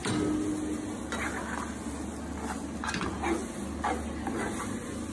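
Spaghetti sizzling in melted butter in a frying pan while a wooden spatula stirs and tosses it, with several sharp knocks of the spatula against the pan, the loudest about half a second in.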